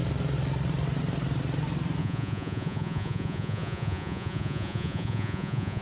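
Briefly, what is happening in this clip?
Steady low engine rumble of motor traffic, such as a motorcycle on the road, over outdoor ambience.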